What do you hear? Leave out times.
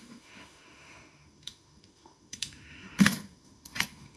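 A backpack being handled on a table: a few light clicks and small knocks over quiet room tone.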